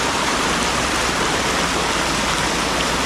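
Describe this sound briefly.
Small waterfalls on a rocky woodland brook rushing steadily.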